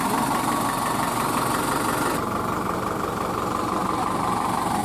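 Diesel tractor engine idling steadily; about halfway through the higher hiss drops away suddenly while the idle goes on.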